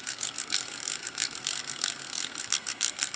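Light, rapid ticking and scratching, about five a second, as the freshly oiled gears of a Bolex camera's spring motor are worked around by hand with a cotton swab to spread the lubricant; it pauses briefly near the end.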